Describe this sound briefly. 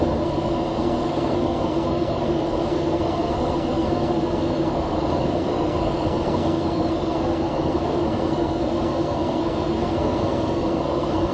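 Steady drone inside the cockpit of a NASA ER-2 high-altitude jet in cruise, from its single turbofan engine and the airflow.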